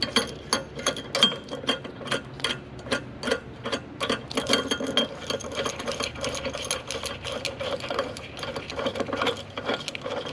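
Nut being spun by hand along a long threaded steel bolt, with washers and spacers clicking and rattling against it, as a bushing press tool is taken apart. The clicking is rapid and uneven and thins out near the end.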